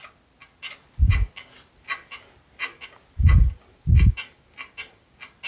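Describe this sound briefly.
A sheet-metal fender panel being run through an English wheel to stretch it: scattered light clicks and ticks, with a few short low thumps as the panel is moved between the wheels.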